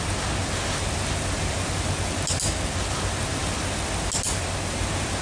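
Computer mouse button clicking: two sharp double clicks, about two seconds apart, over faint room hum.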